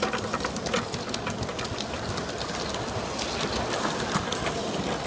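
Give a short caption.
G scale model train running on the track: the whir of its electric motor and gears, with the wheels clicking over the rail joints.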